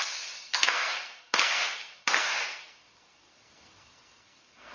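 Four sharp hand claps from a kneeling group clapping in unison, evenly spaced about three-quarters of a second apart, each ringing on in a reverberant wooden dojo hall. They are the ritual claps (kashiwade) of a Shinto-style bow-in before the dojo shrine.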